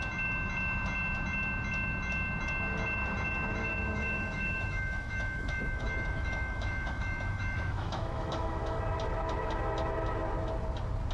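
Grade-crossing warning bell ringing as the crossing signals activate, stopping about seven and a half seconds in. As it stops, the lead locomotive of an approaching Norfolk Southern freight, a GE Dash 9-44CW, starts blowing a long multi-note air-horn chord over a low rumble.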